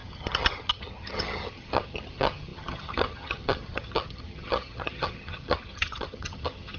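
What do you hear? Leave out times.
Close-miked eating.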